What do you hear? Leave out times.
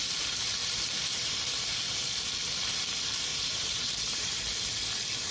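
Rib eye steak sizzling in hot butter in a cast-iron skillet, a steady frying hiss that swells a few times as the butter is spooned over it.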